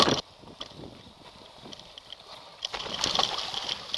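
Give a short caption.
Rush of wind on the microphone and the rattle of a mountain bike ridden fast over a rough grass track and dirt trail.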